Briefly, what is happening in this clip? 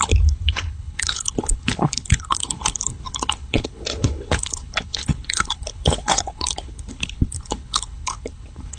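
Close-miked ASMR chewing of soft, fudgy planet-shaped chocolates, which have not been frozen, with many short sticky mouth clicks and smacks coming steadily.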